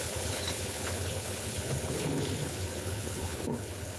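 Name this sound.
frying food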